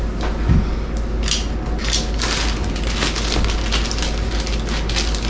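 Crinkly packaging rustling and crackling in hands as a pair of sunglasses is unwrapped, in a run of irregular crackles and small clicks.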